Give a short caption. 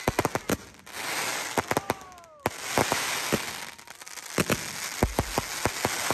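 A 50-shot fireworks cake, Dragon Fireworks' Arctic Thunder, firing in volleys: clusters of sharp bangs as shots launch and burst, over a dense crackling hiss, with a few brief whistling tones.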